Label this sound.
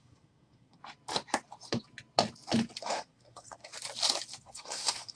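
plastic wrap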